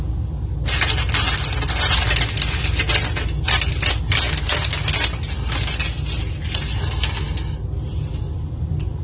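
Crinkling and crackling of grissini breadsticks' packaging as the breadsticks are taken out and handled, with a run of sharp clicks near the middle. It dies away about two thirds of the way through, leaving a low steady hum.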